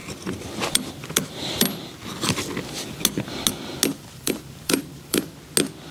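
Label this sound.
hammer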